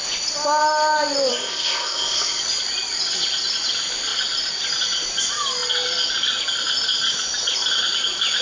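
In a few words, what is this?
insects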